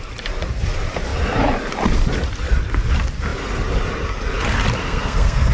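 Mountain bike rolling down a rough dirt trail: steady tyre noise and a low rumble, broken by several sharp clicks and knocks from the bike over the bumps.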